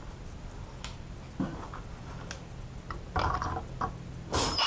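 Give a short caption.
A handful of faint handling clicks.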